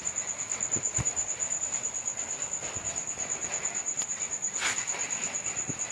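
A cricket chirping in a steady high trill of rapid, even pulses, with a single sharp click about four and a half seconds in.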